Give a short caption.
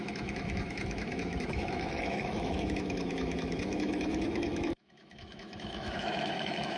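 Simulated V8 engine sound from an ESS sound module on a 1/10 scale TRX-4 crawler, its pitch rising and falling with the throttle.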